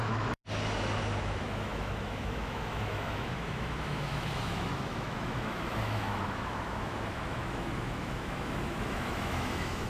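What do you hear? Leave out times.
Street traffic of city buses and cars passing, with a steady low engine hum.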